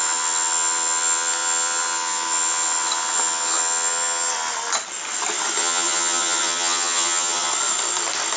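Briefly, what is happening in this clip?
Vibrating toothbrush's small electric motor, its offset weight removed, running with a steady high whine and buzz as it drives a toy car's wheel through a rubber band.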